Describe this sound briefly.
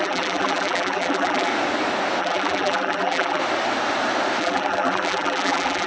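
Steady wash of small Baltic Sea waves breaking on a sandy beach, an even hiss of surf with no single wave standing out.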